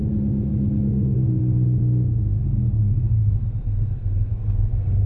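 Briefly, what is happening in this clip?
Lotus Esprit engine idling after a cold start, its idle speed falling slowly.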